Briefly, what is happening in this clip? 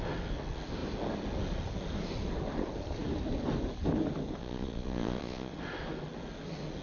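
Wind buffeting the microphone and a fat bike's wide tyres rumbling over the trail on a downhill descent, with frequent knocks as the bike hits bumps.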